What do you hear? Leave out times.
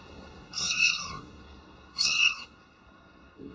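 A calico kitten meowing repeatedly.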